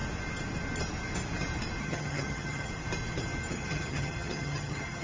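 Freight train of empty bulkhead flatcars rolling steadily past, a continuous low rumble of wheels on rail with faint repeated clicks. A steady high tone runs over it.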